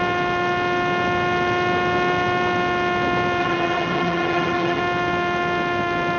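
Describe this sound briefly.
Parrot Disco's electric motor and rear pusher propeller whining in cruise, a steady pitched drone.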